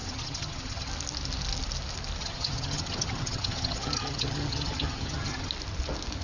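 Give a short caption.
Saba-banana spring rolls (turon) deep-frying in hot oil in a wok: a steady sizzle with fine crackling throughout.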